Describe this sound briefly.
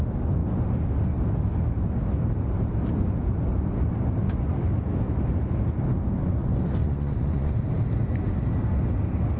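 Steady low rumble of an N700 series Shinkansen running, heard from inside a passenger car: wheel, track and air noise coming through the body.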